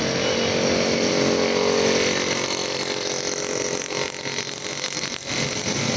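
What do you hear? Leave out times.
Street traffic.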